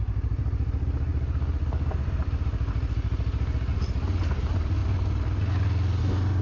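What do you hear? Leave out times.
Benelli TRK 702's parallel-twin engine running steadily as the motorcycle rides off at low speed, heard from on the bike with wind and road noise.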